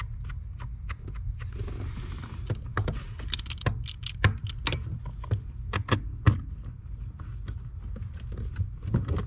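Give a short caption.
Irregular clicks and clinks of hand tools working on metal car parts, over a steady low hum.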